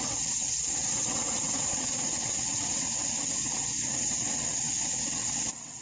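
Camping gas burner screwed onto a nearly empty gas canister that has been warmed in hot water, burning with a tall flame and a steady hiss of gas. About a second before the end the hiss drops suddenly in level and goes on quieter.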